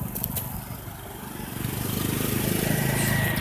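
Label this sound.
engine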